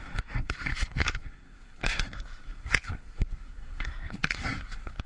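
Handling noise from a GoPro camera being adjusted by hand: fingers rubbing and scraping on the housing, with many irregular sharp clicks. Under it is a steady low rumble of wind on the microphone.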